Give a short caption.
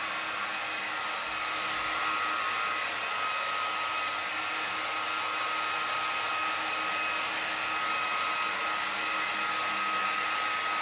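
Hand-held hair dryer running steadily, blowing wet acrylic pour paint across a canvas: an even rush of air with a steady whine on top.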